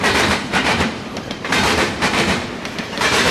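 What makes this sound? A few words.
freight train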